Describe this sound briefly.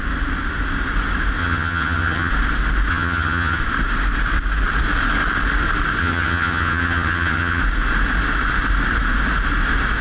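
Steady wind and road noise while riding a bike.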